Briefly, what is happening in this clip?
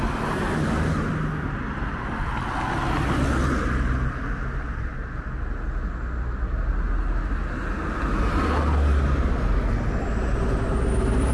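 City road traffic: cars and articulated buses passing.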